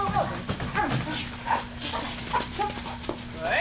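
A handler's brief spoken cues and calls to a dog running an agility course, with a few short knocks and a rising call near the end, over a steady low electrical hum.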